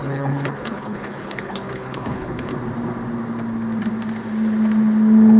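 Car engine heard from inside the cabin. Its note drops about half a second in, then rises steadily and grows louder as the car accelerates, and cuts off sharply near the end like a gear change. Scattered light ticks sound over it.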